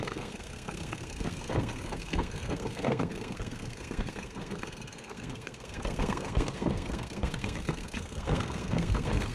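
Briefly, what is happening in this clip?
Mountain bike descending a rough, rocky dirt singletrack: continuous rolling and rattling noise from the tyres, frame and drivetrain, with many short knocks as the wheels strike rocks and roots.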